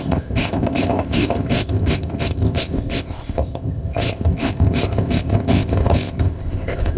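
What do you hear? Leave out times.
Hand ratchet clicking in runs of quick strokes with short pauses, backing off a nut that holds the ABS brake unit to the firewall.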